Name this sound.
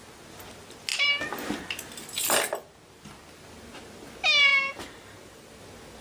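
cat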